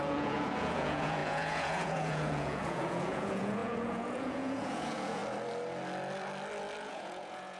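Endurance-racing prototype car engines at racing speed, their note rising and falling as they drive away, growing steadily fainter.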